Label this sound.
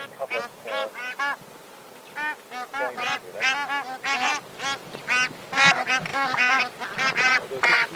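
goose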